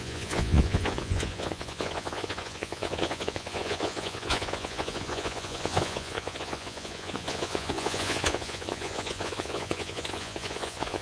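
Steady rain falling, with many single drops ticking sharply close by. A brief low thump comes about half a second in.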